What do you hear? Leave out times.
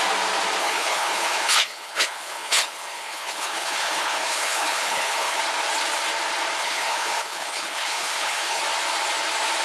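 Gas-shielded MIG welding arc crackling and hissing steadily, broken by sharp clicks and knocks of steel parts being handled, with two short pauses.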